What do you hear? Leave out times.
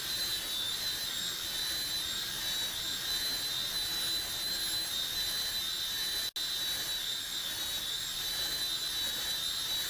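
Handheld electric power tool spinning a foam polishing pad, buffing compound into a car's sanded clear coat.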